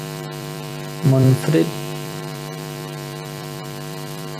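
Steady electrical hum with a stack of even overtones, unchanging throughout, with one short spoken word about one and a half seconds in.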